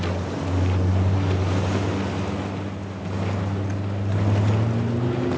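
Motorboat engine running with a steady low hum that rises in pitch near the end, over wind noise on the microphone and a few faint clicks.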